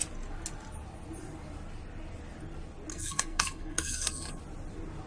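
Metal spoon scooping thick whipped coffee out of a stainless steel bowl: a few light clinks, then three short scrapes against the bowl a little past the middle.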